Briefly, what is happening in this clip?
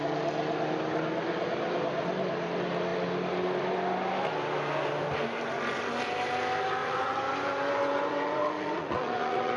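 Racing cars passing one after another, their engines overlapping and each rising in pitch through the gears with drops at the gear changes. The cars are under a double-yellow flag zone, held to 60 km/h with no overtaking.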